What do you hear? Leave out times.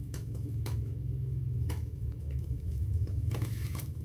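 Handling noise: a steady low rumble with scattered crinkling clicks.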